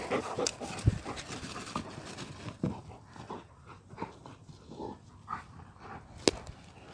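Central Asian Shepherd dogs moving about, with faint panting and scattered rustles and knocks. There is one sharp click near the end.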